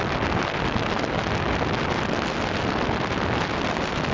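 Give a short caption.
Strong wind buffeting the microphone in a steady, unbroken rush, over rough sea breaking against rocky shore.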